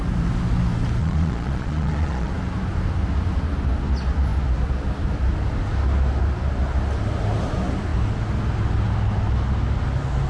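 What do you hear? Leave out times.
Street traffic.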